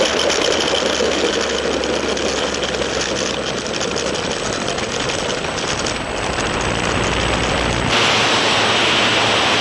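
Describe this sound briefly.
Motor and propeller of a radio-controlled T-28 model plane, recorded by a camera mounted on the plane, with wind rushing over the microphone as it runs low along the runway.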